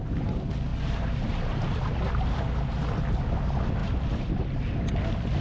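Sport-fishing boat's engine running steadily under water rushing and splashing along the hull, with wind buffeting the microphone.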